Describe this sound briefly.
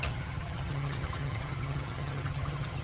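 Chicken legs simmering in sauce in a pot, bubbling and spitting steadily over a low steady hum.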